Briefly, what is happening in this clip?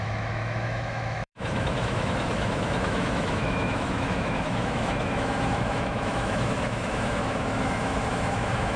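New Holland 8070 combine harvester running steadily as it cuts rice: a continuous engine drone with a low hum.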